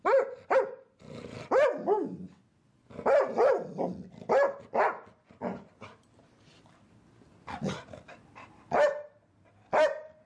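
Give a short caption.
English springer spaniel barking and 'talking': a long wavering call that falls in pitch opens it.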